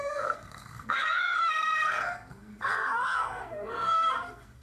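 A pug "singing": a string of drawn-out, wavering high whines and howls, about four calls with short breaks between them.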